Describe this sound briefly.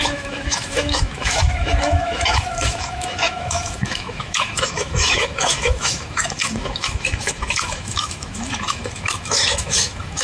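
Close-up chewing of a mouthful of buffalo meat and rice, with many short wet clicks and smacks of the mouth.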